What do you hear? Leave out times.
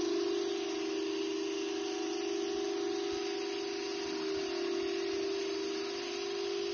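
Carpet-cleaning vacuum machine running steadily, drawing air through its hose and hand tool as the tool is worked over the carpet: a constant motor hum with a wide rush of air.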